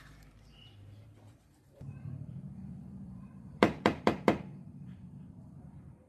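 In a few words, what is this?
spatula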